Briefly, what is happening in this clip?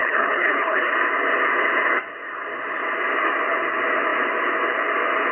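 Shortwave band noise from a Yaesu FTdx10 transceiver receiving in upper sideband.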